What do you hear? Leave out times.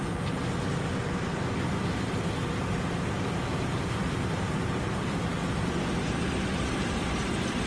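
Potato harvester at work behind a John Deere tractor: a steady mechanical din of the tractor engine and the harvester's chain conveyors rattling as they carry potatoes.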